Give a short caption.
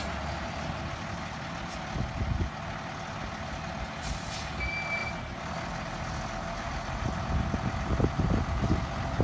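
A 1992 International fuel truck's engine running as the truck drives slowly around.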